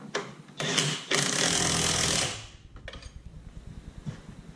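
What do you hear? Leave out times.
Impact wrench tightening the lower control arm's mounting bolts and nuts: a string of short hammering blips.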